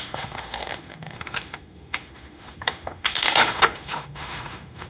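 Paper rustling and scraping as a picture-book page is turned by hand, with the loudest rustle of the turning page about three seconds in.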